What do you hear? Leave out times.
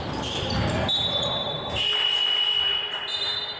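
A basketball bouncing on a hardwood court, with players' voices.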